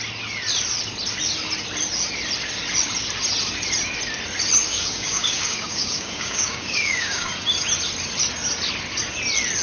Soundscapes > Other
A back garden recording of a group of common starlings from a tree 50m away.
bird, birdsong, common-starling, field-recording, morning, residential